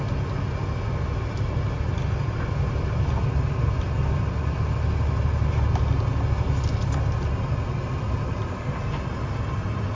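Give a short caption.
Route bus heard from inside the cabin while driving.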